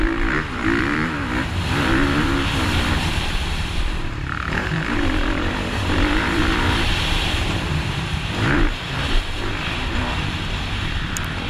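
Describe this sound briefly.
Off-road dirt bike engine ridden hard, revving up and easing off again and again as the throttle opens and closes, with a few short drops where the throttle is cut. Heard from a helmet-mounted camera, with a steady low rumble of wind on the microphone.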